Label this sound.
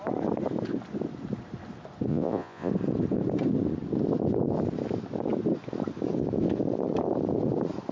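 voice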